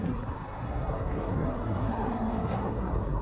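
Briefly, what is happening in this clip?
Road traffic on a city street.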